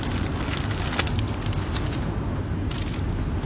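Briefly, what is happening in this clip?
Thin clear plastic film crinkling and crackling irregularly as it is peeled off the sticky silicone adhesive of a stick-on bra cup.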